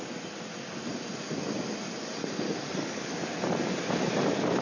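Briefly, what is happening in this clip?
Wind buffeting a microphone mounted on a 4WD's front bullbar as the vehicle pulls away and gathers speed.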